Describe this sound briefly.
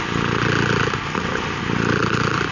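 Domestic cat purring steadily and softly while being stroked.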